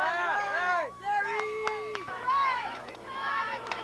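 Several high-pitched voices calling and shouting over one another, indistinct, with one long drawn-out call about halfway through.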